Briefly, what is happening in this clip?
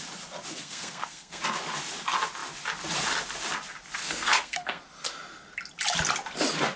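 Plastic gold pan being dipped and swirled in a tub of water while panning paydirt: water sloshing in the pan and pouring off its lip in irregular splashes.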